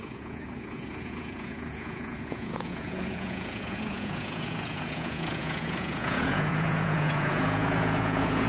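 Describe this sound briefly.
Diesel engine of a dump truck idling steadily.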